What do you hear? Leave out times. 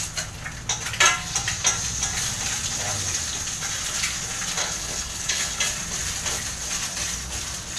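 An egg frying in hot oil in a frying pan, sizzling steadily.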